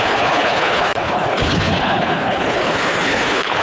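Ice hockey arena sound: steady crowd noise with a few sharp knocks of sticks and puck.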